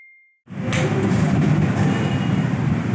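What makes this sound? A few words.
chime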